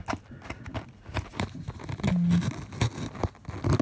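Packing tape on a cardboard parcel box being scratched and picked at by hand: a string of short, sharp scrapes and clicks, with a brief low hum a little over two seconds in.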